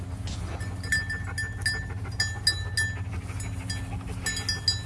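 A small bell tinkling in short, irregular rings, roughly two a second, over a faint steady low hum.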